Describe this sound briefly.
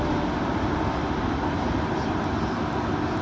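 Nippori-Toneri Liner 330-series rubber-tyred automated guideway train running along its concrete guideway, heard inside the car: a steady rumble of tyres and running gear.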